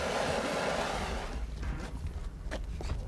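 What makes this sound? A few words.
heat gun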